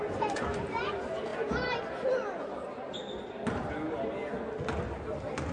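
Voices of spectators and players echoing in a gymnasium, with a basketball bouncing on the hardwood court several times, about once a second.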